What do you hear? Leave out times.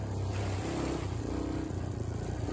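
Engine of the off-road machine carrying the camera, running hard along a rough dirt trail, its pitch rising and falling as it is throttled up and back. The engine note is loud and continuous.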